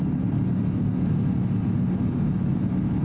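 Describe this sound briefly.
Steady, loud cabin drone of an Airbus A350-900 in flight: the Rolls-Royce Trent XWB turbofans and the airflow around the fuselage, heard from a window seat, even and unchanging throughout.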